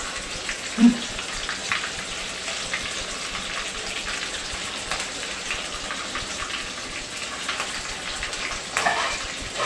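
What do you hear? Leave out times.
Vegetables frying in oil in a wok on a gas stove: a steady sizzle full of fine crackles.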